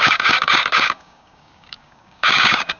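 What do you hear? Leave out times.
Airsoft electric rifle (AEG) firing close by.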